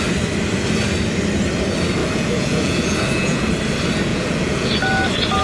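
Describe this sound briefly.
Double-stack intermodal container train rolling past close by: a steady rumble and clatter of the railcar wheels on the rails.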